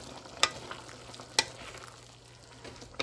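Pork for igado sizzling in a pan while it is stirred, with the stirring utensil knocking sharply against the pan about four times.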